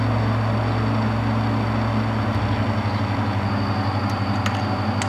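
Steady low hum that starts to pulse a little after one and a half seconds in. In the second half, a few sharp clicks as side cutters snip plastic model parts from the sprue.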